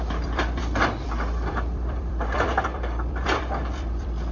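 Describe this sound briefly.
Excavator's diesel engine running steadily, with several sharp clanks from the machine as it works.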